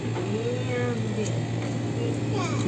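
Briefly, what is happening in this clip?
Steady low mechanical hum inside an enclosed observation-wheel gondola, with soft, indistinct voices over it.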